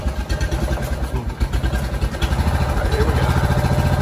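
Small engine-driven hydraulic pump running steadily with a low pulsing rumble, powering the jacks that lift a settled brick wall on foundation piers. The rumble grows a little louder and steadier about two and a half seconds in.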